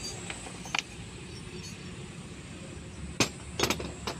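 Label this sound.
metal parts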